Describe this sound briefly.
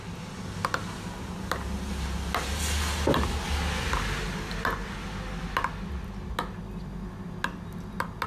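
Metal spoon stirring a thick mayonnaise dressing in a small glass bowl, clinking against the glass.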